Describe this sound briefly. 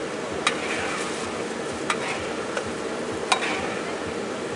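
Dough pieces frying in a wok of hot oil while a metal ladle stirs them. The ladle gives about five sharp clicks against the wok.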